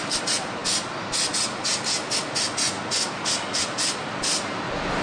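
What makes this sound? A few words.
spray can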